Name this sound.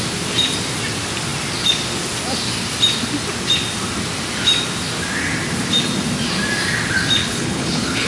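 bird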